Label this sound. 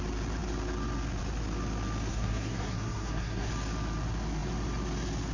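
road roller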